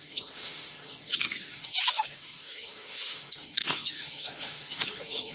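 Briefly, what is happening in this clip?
Hands squelching in wet mud and shallow water as they work a line into a mud hole: irregular wet squishes and splashes.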